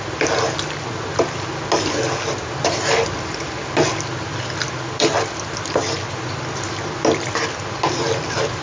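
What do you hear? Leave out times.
Spatula stirring penne pasta through a thick sauce in a pan, with irregular clicks and scrapes as it knocks against the pan, over a low steady hum.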